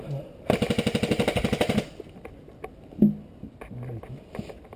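Airsoft electric gun firing a full-auto burst, a rapid even rattle of shots lasting a little over a second. Afterward come a few scattered light clicks and one sharp knock.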